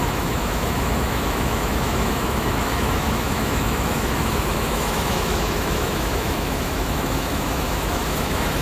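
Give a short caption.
Steady, even machine noise from an automatic quilting and bedding production line running.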